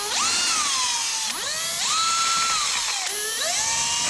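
Cordless drill/driver backing out Phillips screws from a door panel. The motor whine climbs in pitch as the trigger is squeezed, holds, then drops as it slows, three times over, with a sharp click about three seconds in.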